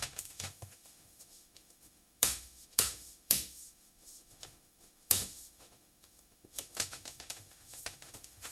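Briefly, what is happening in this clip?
Plastic screen bezel of an Acer Aspire 3 A315 laptop being pried off by hand.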